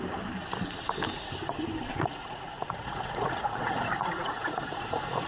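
Underwater sound of a scuba diver's exhaled bubbles gurgling from the regulator, with scattered sharp clicks and pops.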